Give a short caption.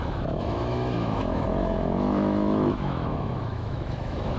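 Motocross dirt bike engine being ridden hard, revving up and dropping back again and again as the throttle is worked.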